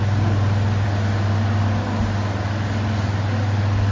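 Steady low machine hum, the drone of running fan or air-conditioning equipment. There is a soft thump about two seconds in and a sharp slap near the end.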